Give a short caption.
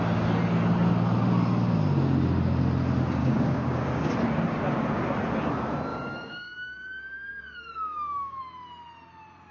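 Emergency vehicles pulling out in traffic: heavy diesel engines and road noise with a faint siren wail.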